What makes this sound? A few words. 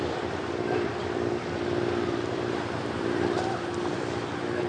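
motorboat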